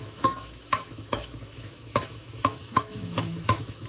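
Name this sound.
spoon stirring pan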